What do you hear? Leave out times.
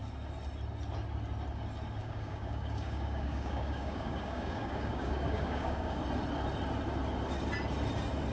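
Narrow-gauge diesel locomotive hauling a cargo train approaches and passes, its engine running with a steady low drone over the rumble of wheels on the rails.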